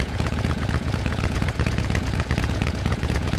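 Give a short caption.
Harley-Davidson Forty-Eight's air-cooled 1200 cc V-twin running through a Vance & Hines aftermarket exhaust: a steady, deep run of sharp, uneven exhaust pulses with no big revs.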